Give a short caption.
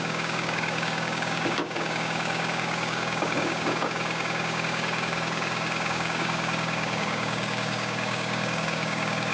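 2009 Nissan Versa's four-cylinder engine idling steadily, with a few sharp clicks and knocks as the hood is unlatched and raised.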